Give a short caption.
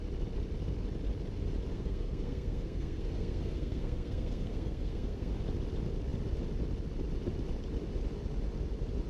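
Paramotor engine and propeller running steadily at cruise, with wind rushing over the microphone.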